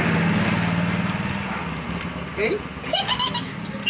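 A motor vehicle's engine, loudest at the start and fading away over about two seconds as it passes.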